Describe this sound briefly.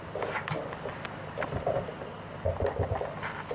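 Pembroke Welsh corgi nosing and pushing a treat toy around on a fabric mat: scattered knocks and rustling.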